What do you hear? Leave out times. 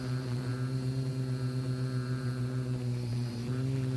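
Multirotor drone's propellers buzzing steadily, heard through its onboard camera, with a couple of small shifts in pitch.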